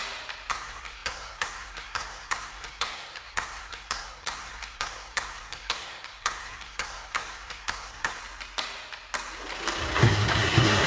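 Clock-like ticking, about two sharp ticks a second. About nine seconds in, it gives way to a louder Land Rover Defender engine idling.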